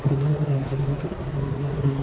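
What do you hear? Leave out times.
Old FIAM roped-hydraulic elevator running during travel: its motor gives a loud, steady electric hum, with scattered clicks and rattles from the car.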